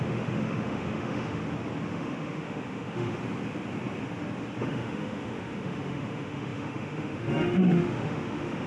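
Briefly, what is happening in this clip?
Steady low machine hum, with a few light knocks and clinks of glassware being handled and set down.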